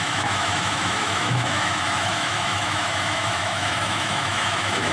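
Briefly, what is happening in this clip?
Chopped spinach frying in hot oil in a pot, a steady sizzle with a few light knocks as it is stirred with a wooden spoon.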